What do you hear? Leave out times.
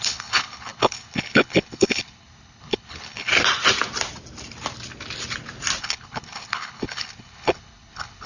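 Slime handled and squished by hand, with scattered sticky clicks and crackles. A plastic piping bag of slime is squeezed.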